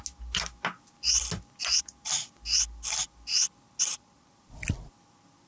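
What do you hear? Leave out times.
An Estée Lauder lipstick case being handled on a metal lipstick mold: a string of sharp clicks and taps.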